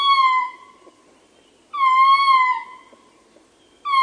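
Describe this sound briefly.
Male ring-tailed lemur howling.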